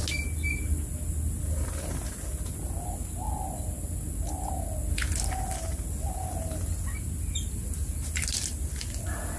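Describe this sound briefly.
Garden birds chirping and calling.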